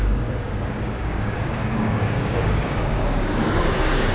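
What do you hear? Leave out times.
City street traffic.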